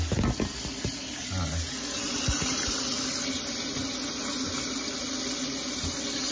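Kitchen sink faucet's spray head running steadily into the sink, with a couple of sharp knocks about half a second in.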